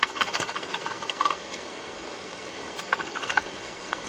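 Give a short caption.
A hand saw rasping through a pine batten in several short runs of strokes.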